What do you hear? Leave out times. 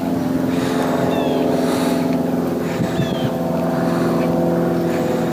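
A motor running at a steady, even speed, giving a constant hum.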